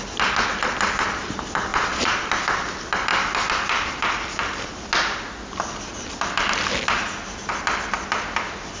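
Chalk writing on a chalkboard: quick sharp taps and short scratchy strokes, several a second, coming in short runs with brief pauses.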